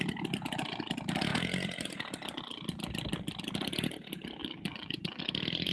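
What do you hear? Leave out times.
Engine of a large-scale radio-controlled Yak 54 model aeroplane running on the ground.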